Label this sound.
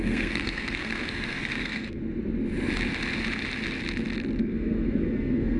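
feed truck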